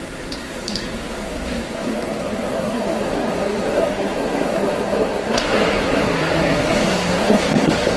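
Small lab hydrogen generator starting to make hydrogen: a low, even hum that slowly grows louder, with a faint high whine joining about five and a half seconds in. Two light clicks come near the end.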